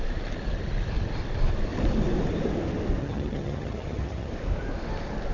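Steady wind noise on the microphone, with sea water washing against the boulders of a rock breakwater.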